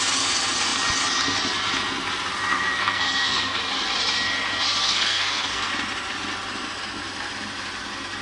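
Small robot vacuum cleaner running, its fan and brushes making a steady whirring hiss with a faint thin whine, growing quieter toward the end as it moves away across the floor.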